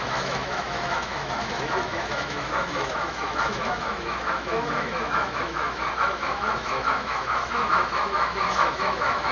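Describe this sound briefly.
Three-rail model train running on metal track: a steady rolling rumble and clatter of wheels and electric motor.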